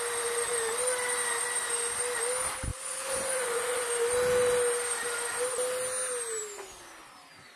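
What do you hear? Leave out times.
Dremel rotary tool running at a steady high whine against the metal of an EGR valve.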